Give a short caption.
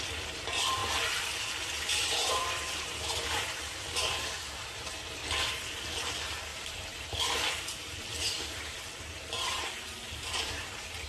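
Wooden spatula stirring and turning mutton pieces frying in a thick ghee-masala in a metal wok, with sizzling and frequent knocks and scrapes against the pan.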